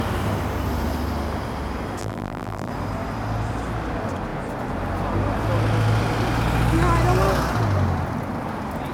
Embassy of the Russian Federation - "Stop Putin, Stop the War!" 5